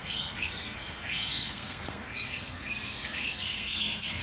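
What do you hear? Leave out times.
A crowd of small birds chirping continuously, a dense chatter of short, high chirps.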